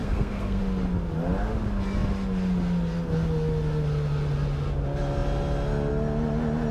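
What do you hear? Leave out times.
Racing car's engine at full load, heard from inside the cabin.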